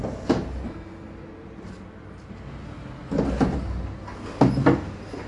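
Knocks and clunks of household objects or fittings being handled during cleaning. They come in three short clusters: at the start, about three and a half seconds in, and near five seconds.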